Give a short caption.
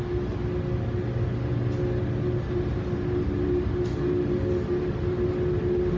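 Steady machinery drone of the ferry M/V Wenatchee heard on its enclosed car deck: a low rumble under a hum held at a few fixed pitches.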